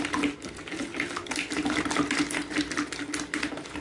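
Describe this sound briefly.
Hand whisk beating egg, sugar and oil in a plastic bowl.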